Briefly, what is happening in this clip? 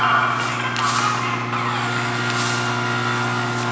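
Steady low electrical hum with faint, indistinct voices over it.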